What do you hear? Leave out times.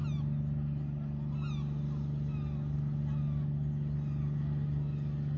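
Steady engine drone, a low hum with several level tones above it, unchanging throughout.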